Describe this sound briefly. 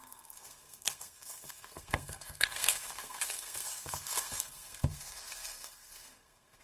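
Plastic shrink wrap being torn and crinkled off a CD album, with a few sharp knocks as the album is handled and set down on a table.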